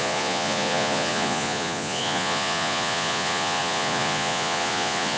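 Corded electric fillet knife running steadily, its small motor humming under a even hiss as it cuts yellow perch fillets.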